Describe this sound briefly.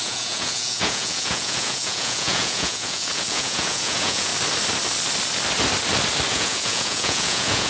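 Oxy-acetylene powder spray welding torch flame hissing steadily.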